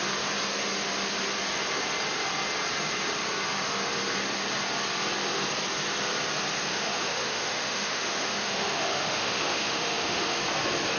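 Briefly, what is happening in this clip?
Garlic colour sorter line running: a steady, loud, even machine noise like rushing air, with a low hum underneath.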